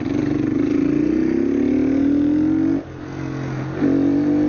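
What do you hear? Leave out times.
Honda street motorcycle's engine pulling away under throttle.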